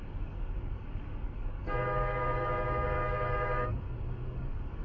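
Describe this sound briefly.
Steady low road and tyre rumble of a car driving at highway speed, heard from inside the car.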